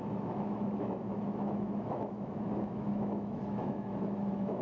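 Running noise inside a Meitetsu express train car at speed: a steady rumble of wheels on rail with a constant low hum and a few faint clicks about two seconds in.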